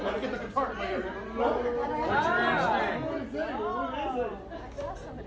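Several people talking over one another and laughing, with drawn-out exclamations of "oh" near the middle.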